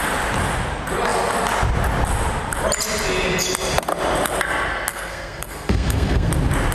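Table tennis ball clicking off bats, the table and the floor: scattered sharp knocks, irregularly spaced, over a steady background hubbub.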